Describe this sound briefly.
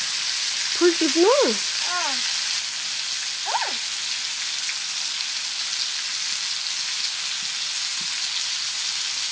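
Curry frying and sizzling in a pan.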